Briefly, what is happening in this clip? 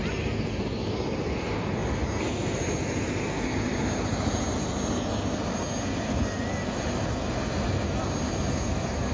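Light helicopter running on the ground with its turbine and rotor turning: a steady high whine over a low rotor hum.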